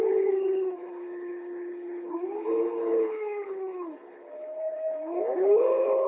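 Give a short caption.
Wolf pack chorus howling: several howls at different pitches overlap, rising and falling.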